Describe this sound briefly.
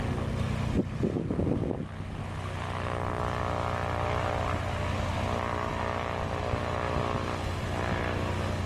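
Cessna 182T Skylane's six-cylinder Lycoming piston engine and propeller running steadily at taxi power.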